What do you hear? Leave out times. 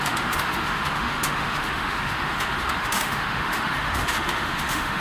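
Light rain.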